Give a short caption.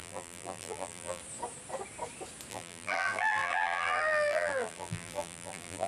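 Roosters crowing.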